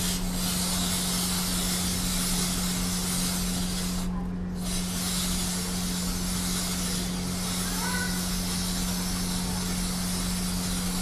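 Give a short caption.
Aerosol chain-cleaning spray hissing from a Motul can onto a motorcycle drive chain.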